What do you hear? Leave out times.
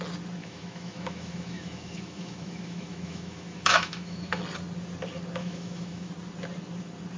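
Perforated metal slotted spatula clinking and scraping against a nonstick frying pan while stirring shakarpara frying in oil.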